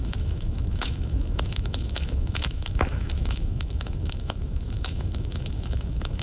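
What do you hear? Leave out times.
Burning firewood crackling, with many sharp irregular pops over a steady low rumble.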